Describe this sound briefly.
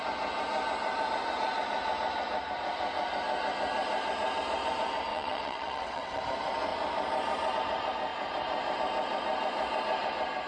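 Steady engine-like running of radio-controlled scale construction models, a wheel loader and tipper trucks, with a slight fast flutter.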